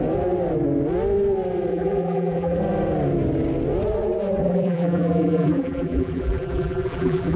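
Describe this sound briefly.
Motors and propellers of a 5-inch X-Hover Win5 FPV quadcopter whining, the pitch rising and falling with the throttle.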